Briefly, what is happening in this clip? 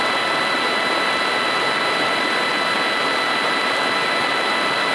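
Rotax 912UL four-cylinder flat-four engine and propeller of a Kolb Mark III ultralight, running steadily in level flight at an even, unchanging pitch.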